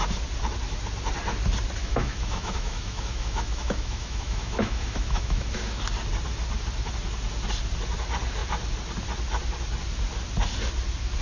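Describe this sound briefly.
Pilot Custom 823 fountain pen with a medium 14k gold nib writing on smooth 90 gsm Rhodia paper: faint, continuous nib scratching with scattered small ticks, over a steady low hum.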